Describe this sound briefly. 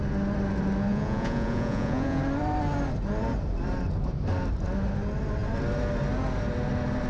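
BMW M3 rally car's engine heard from inside the cabin, driven hard, the revs climbing and dropping again and again with gear changes and lifts, over a steady rumble of tyres on the snowy gravel road.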